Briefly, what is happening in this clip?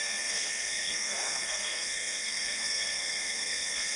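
Dense, steady chorus of night insects, a high-pitched shimmering trill with no break.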